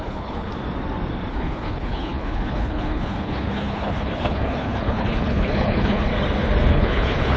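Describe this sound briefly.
NSW TrainLink Hunter diesel railcar approaching and pulling into the station, getting steadily louder.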